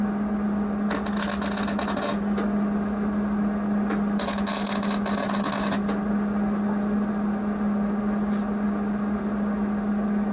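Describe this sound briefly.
Arc welder laying short welds on a Generac generator's air filter housing, run hot and quick.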